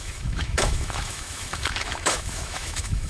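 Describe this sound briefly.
A hand hoe with a metal blade chopping into dry, cracked field soil to break up the clods.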